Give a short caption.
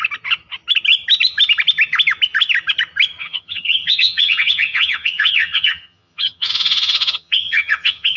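A caged songbird singing in long bouts of rapid, busy chirping and twittering.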